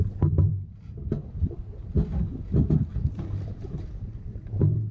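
Wind buffeting the microphone and water washing along a sailing catamaran's hulls, a low steady rumble, with several sharp knocks and thuds scattered through it, the loudest about two and three seconds in.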